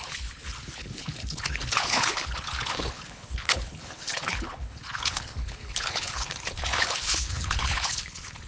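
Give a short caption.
Shallow water splashing and sloshing in repeated swells as people wade through a flooded field and work a bamboo scoop basket in it, with wind rumbling on the microphone underneath.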